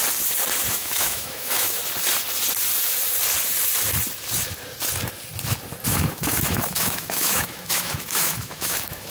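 Brisk footsteps crunching through thick, dry fallen leaves, about two steps a second, with a steady rustle of stirred leaf litter.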